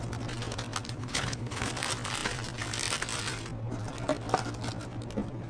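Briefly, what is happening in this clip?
Paper wrapper rustling and crinkling in irregular bursts as a burger is wrapped by hand, over a faint steady low hum.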